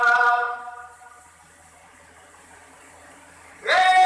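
A man's voice singing a long held note through a microphone and loudspeakers, dying away about a second in; then a pause with only a low steady hum and faint hall noise, before a new sung note starts with an upward slide just before the end.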